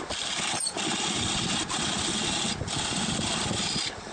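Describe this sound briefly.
Wood lathe spinning a glued-up segmented wooden blank while a turning gouge cuts into it: a steady rough scraping with frequent brief breaks.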